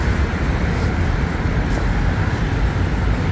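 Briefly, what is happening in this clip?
Traffic on a city street: a steady run of passing vehicles.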